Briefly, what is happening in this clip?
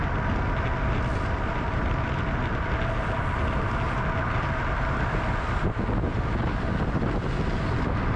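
Wind rushing over the microphone of a bicycle-mounted camera at about 25 mph, a steady heavy rush with a faint steady whine underneath.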